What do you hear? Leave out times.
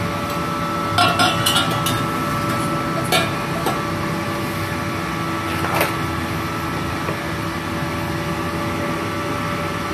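Inverter TIG welder switched on but not welding: its cooling fan runs with a steady hum and a few held whine tones.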